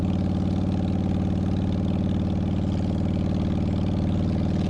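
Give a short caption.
Motorcycle engine running under way.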